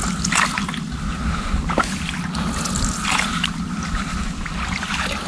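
Stand-up paddleboard paddle strokes on calm water: the blade dips in and pulls through, with a short splash and trickle every second or two. A low steady rumble runs underneath.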